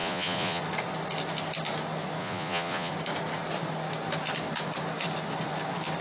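Screwdriver and fingers clicking and tapping on the plastic underside of an HP Compaq Presario CQ57 laptop as the screws in its battery bay are taken out: irregular sharp clicks, several close together about four and a half seconds in, over a steady low hum.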